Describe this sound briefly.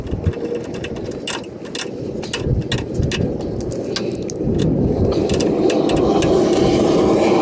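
Scattered small metallic clinks and taps of parts and tools being handled at a cast-iron pumping-unit gearbox.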